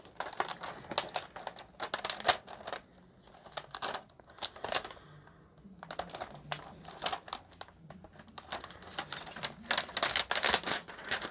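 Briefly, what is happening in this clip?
Clear plastic packaging sheet crinkling and rustling, with irregular clicks and knocks as a router is handled and lifted out of its box.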